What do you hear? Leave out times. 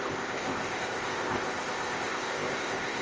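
50cc Peugeot Jet C-Tech scooter engine idling at a stop.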